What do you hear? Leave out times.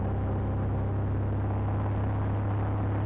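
Jabiru light aircraft's piston engine and propeller running steadily, heard loud from inside the cockpit while taxiing.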